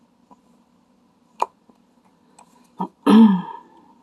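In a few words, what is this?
diamond painting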